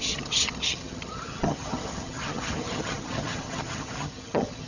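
A trigger spray bottle of all-purpose cleaner gives a few quick spritzes within the first second. Then a rag rubs over the fiberglass roof, with soft wiping sounds and a couple of light knocks.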